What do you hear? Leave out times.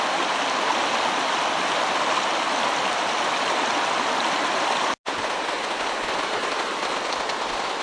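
Shallow mountain stream, running low, with water rushing and splashing over rocks in riffles as a steady rush.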